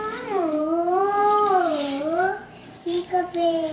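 A small child's high voice in long, drawn-out singsong calls that glide up and down in pitch, followed near the end by a couple of shorter falling calls.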